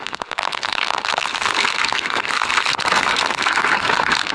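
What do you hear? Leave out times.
Heavy downpour pelting wet pavement in a wind gust: a dense, uneven hiss with many small pops of raindrops.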